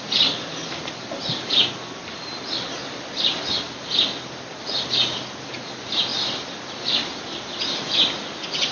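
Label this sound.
bird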